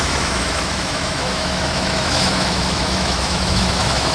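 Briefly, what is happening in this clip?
Toyota 3.5-tonne forklift's engine running steadily as it holds a large log against the sawmill carriage.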